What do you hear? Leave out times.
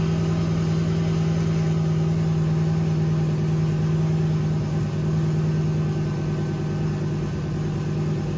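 Turbocharged 5.3-litre LS V8 idling steadily at a raised warm-up idle of about 1100–1250 RPM. The rewired idle air control valve is now holding the idle speed on its warm-up target.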